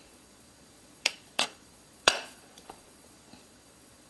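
Three sharp clicks within about a second, followed by a fainter fourth.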